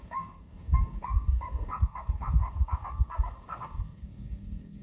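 An unidentified animal calling at night: a series of more than a dozen short, upswept notes that come faster and faster, then fade out after about four seconds.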